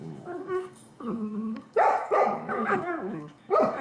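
Puppies barking during rough play: softer pitched calls in the first two seconds, then three loud barks, two close together about two seconds in and another near the end.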